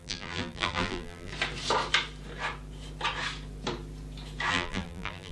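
Plastic drive tray with a hard drive being handled and slid into a drive bay of a Synology DS918+ NAS: a busy run of hard clicks, clacks and scrapes as it goes in and seats.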